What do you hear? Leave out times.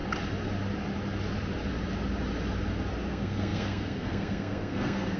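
Steady hum and drone of meat-processing plant machinery and the cutting line's conveyor, with a few sharp clicks and knocks scattered through it.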